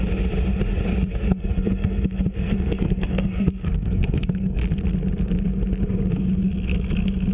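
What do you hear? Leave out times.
Mountain bike riding over a leaf-littered dirt trail, heard from a camera mounted low on the bike: a steady rumble of knobby tyres and wind, with frequent rattles and knocks as the bike goes over bumps.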